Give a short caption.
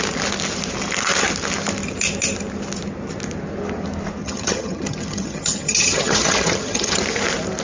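Plastic parcel packaging crinkling and rustling as it is handled and opened, with irregular sharp crackles.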